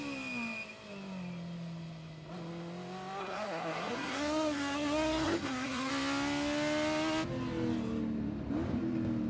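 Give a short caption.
Race car engines heard onboard, revs climbing and falling through upshifts, braking and downshifts. It starts with a BMW E30 M3 touring car's four-cylinder inside its cabin.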